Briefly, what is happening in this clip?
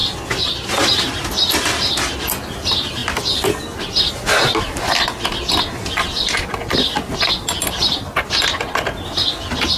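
A stopped chainsaw's bar and chain being worked on by hand: scattered metal clicks and scrapes.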